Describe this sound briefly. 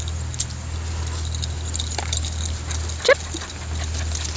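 Cattle dog at play close to the microphone, with metallic jingling and scattered clicks and rustles.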